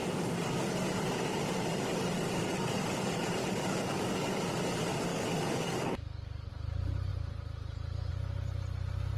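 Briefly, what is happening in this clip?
Steady road and tyre noise of a car driving through a road tunnel, heard from inside the cabin.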